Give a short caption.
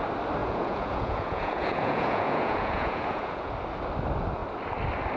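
Small sea waves breaking and washing up a sandy beach.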